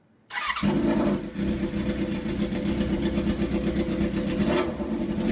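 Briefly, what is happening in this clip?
Suzuki GSX-R 750 inline-four motorcycle engine in a home-built chopper starting for the first time: a short click.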